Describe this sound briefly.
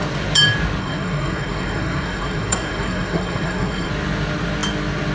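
Bosch WAT28370GB washing machine during an intermediate spin.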